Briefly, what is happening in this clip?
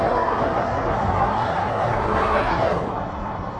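Steady motorway traffic: tyre and engine noise from cars and lorries swelling and fading as each one passes.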